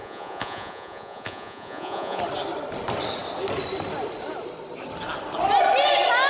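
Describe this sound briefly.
Basketball dribbled on a hardwood gym floor, sharp bounces echoing in the hall, with players' voices in the background.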